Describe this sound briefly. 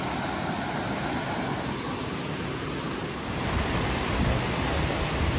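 Steady rush of flowing river water.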